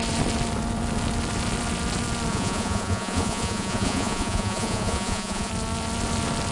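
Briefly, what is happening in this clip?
Quadcopter motors and propellers whining steadily, the pitch drifting slightly up and down as the craft manoeuvres.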